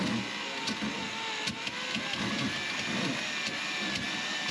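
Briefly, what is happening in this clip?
Water running and splashing in a plugged kitchen sink.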